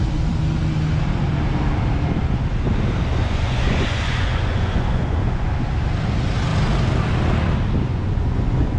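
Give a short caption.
Wind rushing over the microphone of a moving motorbike, with engine and tyre noise on the road underneath, swelling briefly a few times.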